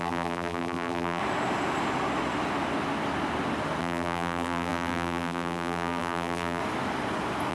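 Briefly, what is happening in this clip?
Steady road traffic: several cars passing on a busy multi-lane city street.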